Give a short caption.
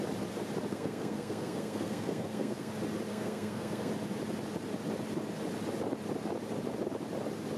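Long-tail boat's engine running steadily while under way, with wind buffeting the microphone.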